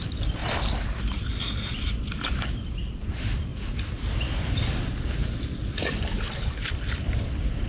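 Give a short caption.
Steady high-pitched chirring of insects, with scattered short clicks and knocks and a low rumble underneath.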